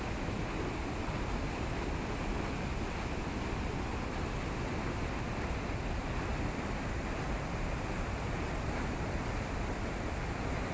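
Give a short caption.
Floodwater pouring over a masonry dam's spillway crest and churning in white water below it: a loud, steady rush of water with deep rumble in it.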